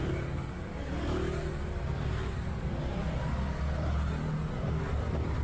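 Motorbikes and scooters riding along a road, their engines a shifting low hum under a steady rushing noise.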